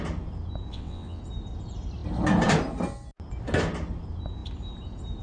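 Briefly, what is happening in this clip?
Wooden toy trolley and parts knocking and clacking as they are hitched and set in place by hand, a few separate knocks.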